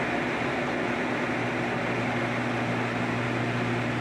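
Steady room noise: a low, even hum with a faint hiss underneath, unchanging throughout, with no other events.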